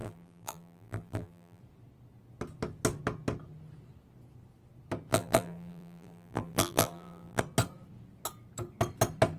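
Mallet tapping a GY6 180cc big-bore aluminium cylinder down over the piston onto the crankcase. Light taps come in short runs of two to five, working around the corners to seat the cylinder evenly. Some taps leave a brief metallic clink.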